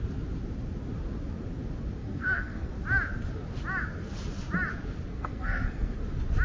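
A bird calling seven times in an even series, about one call every three-quarters of a second, starting about two and a half seconds in.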